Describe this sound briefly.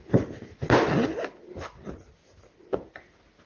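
Embroidery thread pulled through taut fabric stretched in an embroidery hoop.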